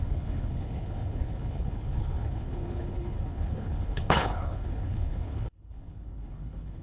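A steady low rumble, broken about four seconds in by one sharp knock of the bamboo puttu tube against the clay pot; near the end the background drops suddenly and is quieter.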